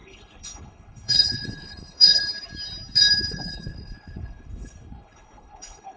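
Altar bells rung by an altar server as the priest elevates the consecrated host at Mass. Three loud, clear rings come about a second apart, each fading away, with fainter rings around them.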